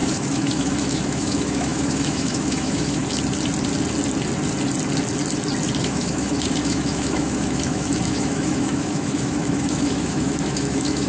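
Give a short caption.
Australian Wagyu New York strip steak searing in olive oil in a frying pan among unpeeled garlic cloves, giving a steady sizzle.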